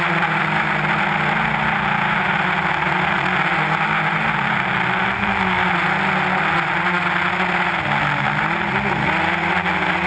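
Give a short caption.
Quadcopter's electric motors and propellers buzzing steadily, heard close from a GoPro mounted on the craft, their pitch wavering a little as the throttle changes, over a constant rush of prop wash.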